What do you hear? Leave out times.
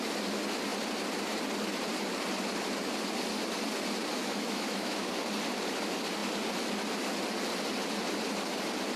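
Small waterfall pouring over rock ledges into a river pool: a steady, even rush of falling and churning water with no deep rumble.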